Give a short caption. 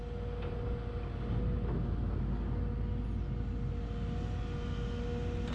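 Link-Belt 210 excavator's diesel engine running as the machine tracks and swings, with a steady whine and a few sharp knocks.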